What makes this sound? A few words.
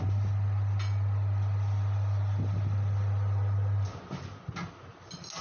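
tyre changer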